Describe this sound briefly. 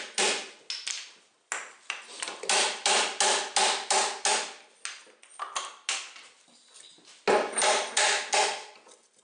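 Claw hammer striking a wood chisel to chop the waste out of a kerfed lap joint in a wooden beam.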